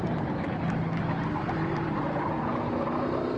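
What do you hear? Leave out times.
Stock race cars' V8 engines running hard on a dirt oval.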